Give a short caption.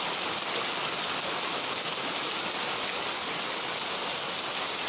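A steady, even hiss of water, like rain falling on a river's surface, with faint scattered ticks of drops.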